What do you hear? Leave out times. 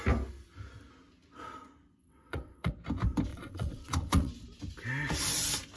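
Milwaukee cordless drill in reverse backing out a screw on a garbage disposal's discharge elbow.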